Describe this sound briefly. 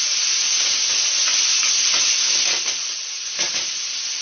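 Diced onions and celery sizzling steadily in a frying pan, stirred with a wooden spatula that scrapes and clicks against the pan.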